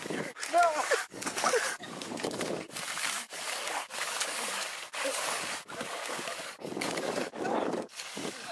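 Wet mud splashing and sloshing as bodies are thrown and thrash in a flooded mud pit, with short shouts or yells about a second and one and a half seconds in.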